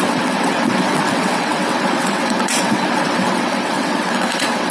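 A few small plastic clicks and taps as a helmet visor is fitted onto its side pivot mount and the mount is tightened, the loudest about halfway through and a quick pair near the end, over a steady fan hum.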